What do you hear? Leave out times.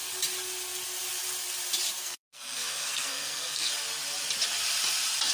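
Julienned palm heart sizzling in a wok as it is stir-fried, the spatula clicking and scraping against the pan.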